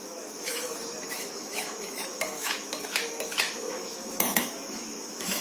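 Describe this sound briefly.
A kitchen utensil scraping and tapping against a mixing bowl as the last cake batter is scraped into an aluminium cake tin: a dozen or so scattered clicks and taps.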